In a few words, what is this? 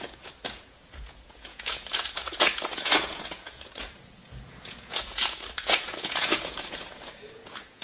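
card pack wrapper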